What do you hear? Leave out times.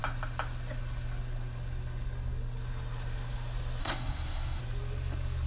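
Dollops of marinade batter frying in hot oil, sizzling steadily over a low hum, with a metal spoon clinking against the bowl and pot rim in short clusters of quick taps several times as the batter is spooned in.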